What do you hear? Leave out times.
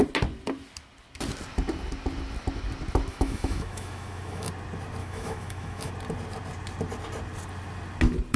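Keys of a TI-84 Plus CE graphing calculator being pressed in quick, irregular runs of sharp taps.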